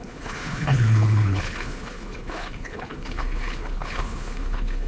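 A man's short, low "mm" hum of appreciation about half a second in, dipping slightly in pitch and then held, as he savours a sip of whisky. Faint breathing and mouth sounds follow.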